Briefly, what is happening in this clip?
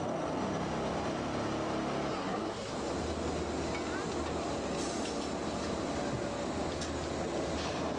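Austrian-built multiple tie tamper running.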